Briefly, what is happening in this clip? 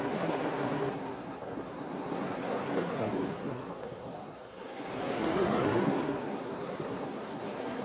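Sea waves washing in.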